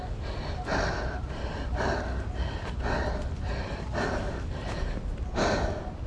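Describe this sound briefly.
A mountain biker breathing hard through his mouth in a quick, even rhythm from the effort of pedalling up a steep technical climb, with a low rumble underneath.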